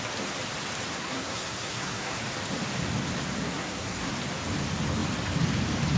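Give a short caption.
Heavy rain pouring steadily onto a flooded street during a thunderstorm.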